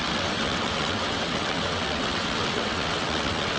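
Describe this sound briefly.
Heavy rain pouring down steadily, falling on a metal carport roof overhead and splashing on the paved driveway.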